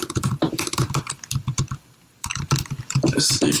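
Typing on a computer keyboard: a quick run of keystrokes, broken by a short pause about halfway through, as a line of code is entered.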